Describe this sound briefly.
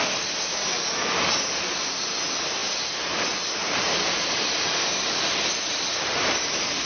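Tymi Octans-126T automatic thermal laminator running in production, a steady dense mechanical clatter and hiss from its sheet feeder and rollers as printed sheets pass through.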